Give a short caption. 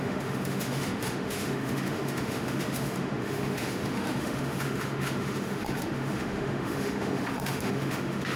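Metal license plate being bent by hand around a cylindrical form held in a vise: scattered light metallic clicks and ticks, a few sharper, over a steady low hum.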